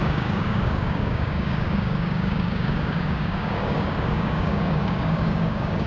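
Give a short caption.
Riding sound from a Suzuki Access 125 scooter's single-cylinder four-stroke engine cruising steadily, mixed with wind rush on the handlebar-mounted camera and the noise of surrounding road traffic.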